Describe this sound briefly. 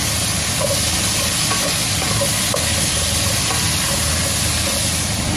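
Chopped onion, celery and carrot sizzling in a stainless steel pot while being stirred with a wooden spoon, with scattered knocks of the spoon against the pot.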